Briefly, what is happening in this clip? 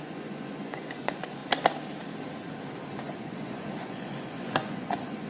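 Screwdriver working the small screws out of a C-band LNBF housing: scattered sharp metallic clicks and scrapes.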